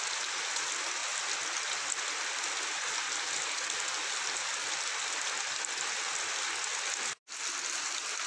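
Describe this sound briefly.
Heavy rain pouring down steadily, splashing on a flooded concrete surface, with rainwater gushing from a drainpipe.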